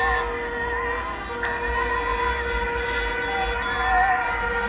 Réunion - 20200624 20h15 ambiance les élections
Cortèges de voitures pour soutenir un candidat aux municipales CILAOS
Saint-Pierre, La Réunion, France, 24 June 2020, ~20:00